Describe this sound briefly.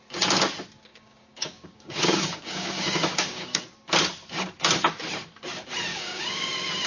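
Cordless drill run in short bursts.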